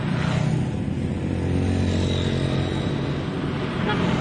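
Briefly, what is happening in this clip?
Road traffic passing close by: motor scooters and cars driving past one after another, engine and tyre noise swelling and fading with each pass.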